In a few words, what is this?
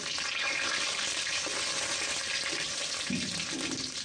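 frying oil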